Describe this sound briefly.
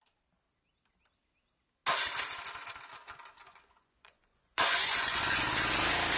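A BCS walk-behind tractor's gasoline engine being started: a first try fires briefly and dies away.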